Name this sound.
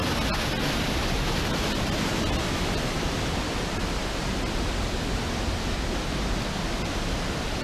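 waterfall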